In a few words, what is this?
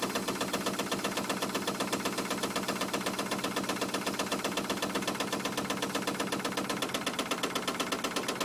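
steam engine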